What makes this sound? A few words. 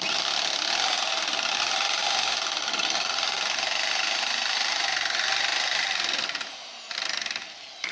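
electric drill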